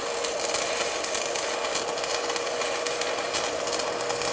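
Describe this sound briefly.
A steady crackling hiss with a constant humming tone, from a copper-to-aluminium joint in a Wago lever connector overloaded with about 170 amps, with the wire overheating and smoking.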